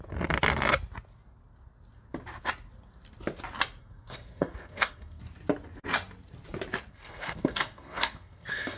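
A dog's plastic cone collar knocking and scraping against wooden steps as the dog tries to climb them and gets stuck: a string of short sharp clicks and knocks, roughly one every half second to a second, after a louder rustle near the start.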